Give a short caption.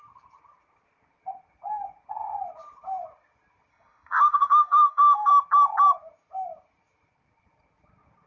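Zebra doves (perkutut) cooing.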